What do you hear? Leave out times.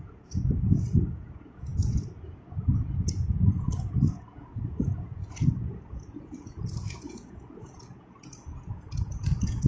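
Long chalk sticks clicking and clinking against one another and the concrete floor as they are picked up and stacked by hand, mixed with dull low knocks and rubbing from the handling.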